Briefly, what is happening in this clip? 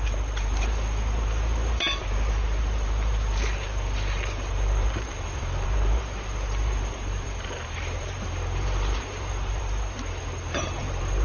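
Steady, high-pitched chorus of insects trilling without a break, with a few sharp knocks standing out.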